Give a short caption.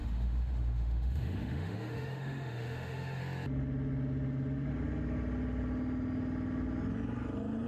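Lincoln Town Car drag car's engine at full throttle on a drag-strip pass, its pitch climbing and holding through the gears, heard again from several angles.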